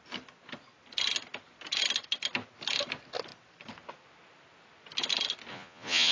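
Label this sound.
ratchet wrench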